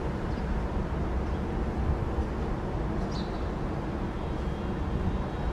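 Steady, even low rumble of outdoor background noise with no distinct events, and one faint high chirp about three seconds in.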